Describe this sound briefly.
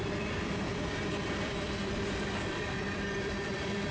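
Freight train's covered hopper cars rolling past at a steady speed, with a loud, even rumble of wheels and a clickety-clack over the rail joints.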